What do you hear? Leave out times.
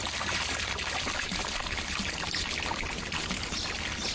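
Running water pouring and splashing steadily, a dense crackling patter of water falling onto water.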